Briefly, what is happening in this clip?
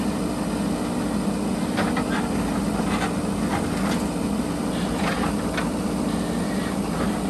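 JCB backhoe loader's diesel engine running steadily, with scattered knocks and cracks of the bucket striking and breaking rock.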